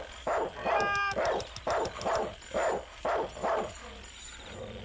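A dog barking in a fast, even run of about three barks a second, with one higher, clearer yelp about a second in; the barking stops a little before the end.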